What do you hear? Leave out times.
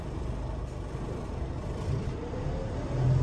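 Scania K360UA articulated bus heard from inside the passenger cabin.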